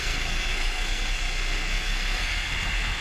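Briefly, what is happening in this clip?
Racing kart's engine running steadily on track, heard through a camera mounted on the kart, over a continuous deep rumble.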